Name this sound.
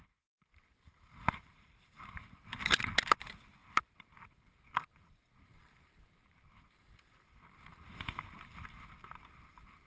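snowboard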